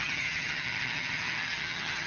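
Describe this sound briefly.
Massey Ferguson 240 tractor's three-cylinder diesel engine idling with a steady clatter.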